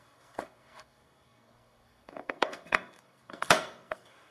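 Clear plastic lid being fitted onto a small blender bowl: a cluster of plastic knocks and clicks in the second half, the loudest a sharp snap as it seats.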